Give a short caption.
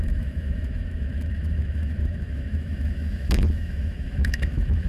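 Steady wind rumble on a bicycle-mounted camera's microphone while riding.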